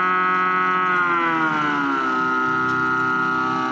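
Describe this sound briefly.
AMR 500 supercharger aerator blower, belt-driven by a 1 hp three-phase induction motor on a Mitsubishi inverter, running with a steady whine of many tones.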